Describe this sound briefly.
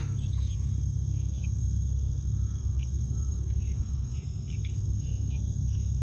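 Young chickens peeping softly in many short, scattered notes, over a steady high-pitched whine and a steady low rumble.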